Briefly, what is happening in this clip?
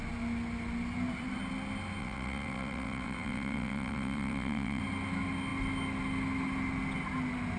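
Steady engine hum of the crane lifting the boat, muffled through the camera housing on the hull. Its pitch shifts slightly a couple of times.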